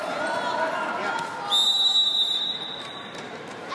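Referee's whistle blown in one long, shrill blast of about a second and a half, starting about two seconds in, with shouting voices before it.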